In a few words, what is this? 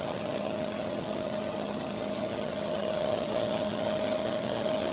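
spa blower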